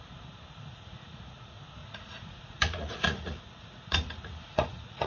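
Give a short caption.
Sharp clinks and knocks of a ceramic plate and utensil against the rim of an aluminium cooking pot as cooked meat is tipped from the plate into the soup.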